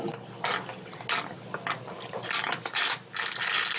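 Irregular clicking from a computer mouse and keyboard, about a dozen sharp clicks in four seconds, bunching together near the end.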